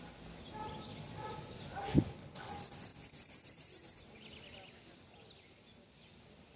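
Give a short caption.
A caged sibito peito branco songbird singing.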